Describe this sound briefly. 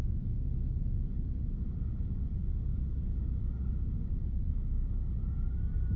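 Cessna 172's engine and propeller droning steadily at low power in the cockpit through touchdown and the landing roll.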